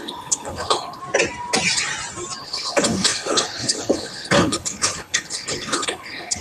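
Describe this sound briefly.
A spoon stirring thick spinach purée in a metal karahi, knocking and scraping against the pan's side in faint, irregular clicks.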